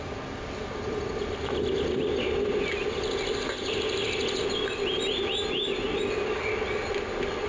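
Birds chirping and singing over a steady hiss and hum, with a few sharp clicks.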